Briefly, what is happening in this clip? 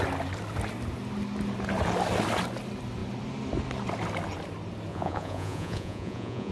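Water splashing and sloshing in a few short bursts.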